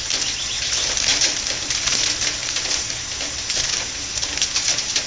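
House sparrows shuffling and calling faintly in a wire-mesh trap cage, a few short scattered ticks and chirps over a steady low rumble.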